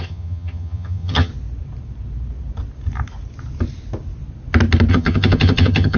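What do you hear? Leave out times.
An SA-profile keyboard spacebar gives a few scattered clicks as it is snapped onto its switch and stabilizers, one of them sharp.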